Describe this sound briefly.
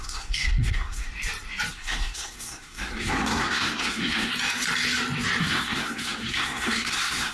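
A Parson Russell terrier frantically chasing disco-light spots on a tiled floor: a dense, rapid, irregular clatter of claws clicking and skittering on the tiles.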